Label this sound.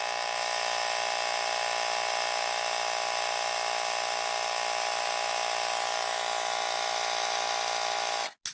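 tyre inflator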